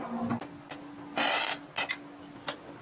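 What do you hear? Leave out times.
Light metallic clinks as a steel chain link is handled against a steel tube in a vise.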